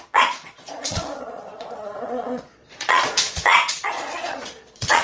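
Small dog barking in short, sharp barks: a few near the start, two more a little past halfway and another near the end, with a softer wavering whine between them.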